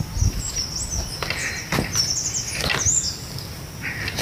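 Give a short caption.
A small songbird twittering.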